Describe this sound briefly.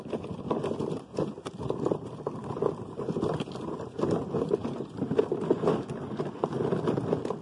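Hard plastic wheels of a toddler's push-along ride-on car rolling over rough concrete.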